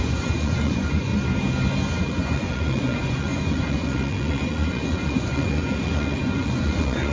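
Loaded gravel hopper cars of a freight train rolling past: a steady rumble of wheels on rail, with a thin steady high tone running over it.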